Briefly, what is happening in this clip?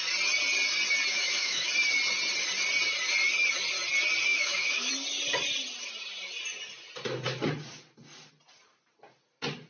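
Angle grinder with a sanding pad sanding a plywood edge: a loud high whine whose pitch dips and wavers as the disc is pressed into the wood.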